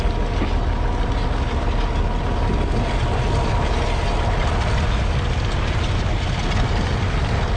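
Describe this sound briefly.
Massey Ferguson 135's 2.5-litre three-cylinder diesel engine running steadily while pulling a two-furrow reversible plough.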